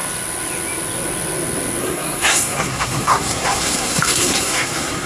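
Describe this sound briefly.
A Chesapeake Bay Retriever giving a few faint, short whines while it runs out for a thrown training dummy.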